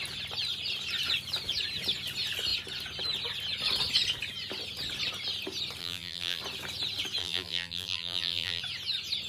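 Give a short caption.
A flock of young chickens peeping nonstop as they feed, many short high-pitched falling chirps overlapping into a dense chorus.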